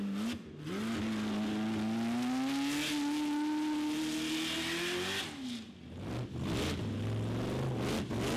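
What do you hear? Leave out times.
Rock bouncer buggy's engine revving hard under load in repeated bursts, its pitch climbing and dropping again and again.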